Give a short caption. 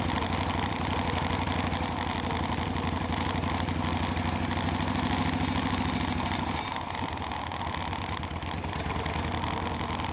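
Motorcycle engine running steadily.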